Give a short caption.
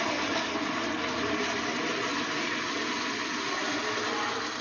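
Kohler Kingston wall-hung toilet flushing through its flushometer valve.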